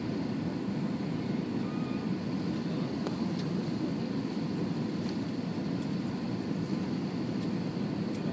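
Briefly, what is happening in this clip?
Steady cabin noise of an Airbus A321 on its landing approach, heard inside the passenger cabin: a low, even rumble of engines and rushing air with faint steady whining tones above it.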